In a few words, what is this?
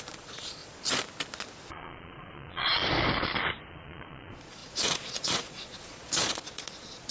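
knife scraping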